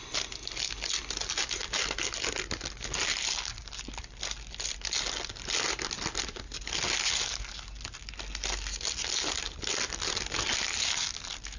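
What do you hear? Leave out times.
Foil trading-card pack wrappers crinkling and tearing as packs are opened by hand: dense, irregular crackling with louder rips here and there.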